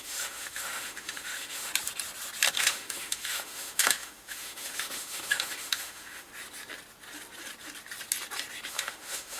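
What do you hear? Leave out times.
A steel cleaning rod with a solvent-soaked cloth patch scrubbed back and forth through the bore of a Ramset powder-actuated nail gun's barrel housing. It makes irregular scraping and rubbing strokes, with occasional sharp clicks of the rod against the metal.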